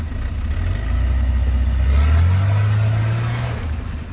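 A Jeep's engine revving under load, climbing in pitch about two seconds in and easing off near the end.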